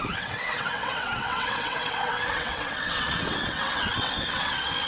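Electric motors of a battery-powered ride-on toy jeep whining steadily as it drives, the pitch wavering slightly, over a rough rumble from the wheels.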